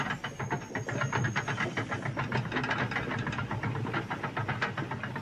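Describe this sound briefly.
A steam engine on a railway turntable being turned.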